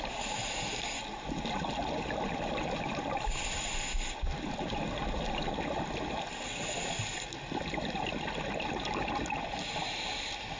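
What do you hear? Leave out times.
Scuba diver breathing through a regulator, heard from underwater.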